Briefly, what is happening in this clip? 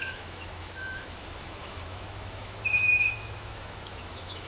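Wild birds calling at a snowy feeder.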